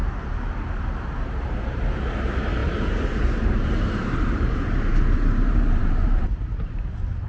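Street traffic noise: a passing vehicle's tyre and engine noise grows louder over a few seconds, then drops off suddenly about a second and a half before the end.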